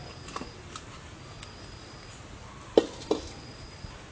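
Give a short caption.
Water splashing and sloshing in an aluminium basin in irregular bursts as pork offal (liver and other organs) is washed clean by hand.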